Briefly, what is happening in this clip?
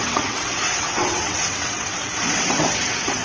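Moringa leaves sizzling in hot oil in a metal kadai while a wooden spatula stirs and scrapes through them: a steady frying hiss with frequent light scrapes against the pan.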